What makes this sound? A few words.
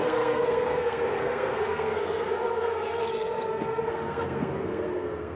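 motorcycles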